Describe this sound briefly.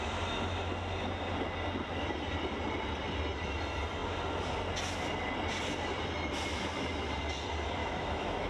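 VIA Rail F40PH-2 diesel locomotives and passenger coaches rolling slowly past at close range as the train pulls in for a station stop.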